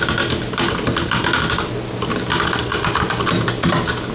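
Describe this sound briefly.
Fast continuous typing on an Ozone Tactical Mini 65% mechanical keyboard with Outemu Red linear switches: a rapid, steady clatter of keystrokes at about 65 words a minute.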